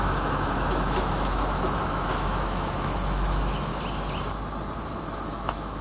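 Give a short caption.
An insect, likely a cricket, singing one steady high-pitched note.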